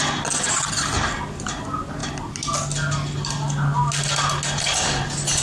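Metal wire birdcage clinking and rattling in a run of irregular sharp clicks, over a steady low hum.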